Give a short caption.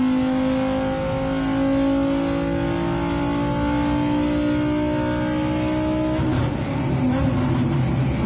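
Volkswagen Up's swapped-in 2.3-litre VR5 five-cylinder engine doing a full-throttle power run on a rolling-road dyno.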